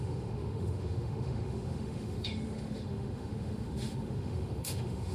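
Steady low rush of a laboratory fume hood's exhaust, with three light clinks about two and a half, four and five seconds in.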